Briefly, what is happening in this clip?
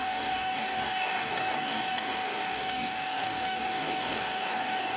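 TIG welding arc on steel, argon-shielded, with filler rod dipped into the puddle.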